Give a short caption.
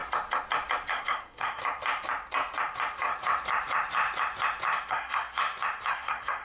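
Kitchen knife chopping a round squash into fine julienne strips on a wooden cutting board.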